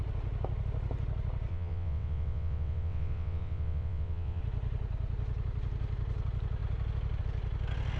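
Honda Transalp 750's parallel-twin engine running steadily at low revs, with a couple of light knocks about half a second in.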